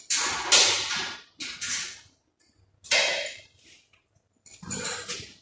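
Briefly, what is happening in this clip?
Sheet-steel storage cabinet clanking and rattling in short, irregular knocks as it is handled at its base.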